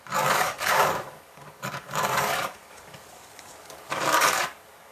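Four short scraping strokes against the board while level lines are being marked, each about half a second long with pauses between.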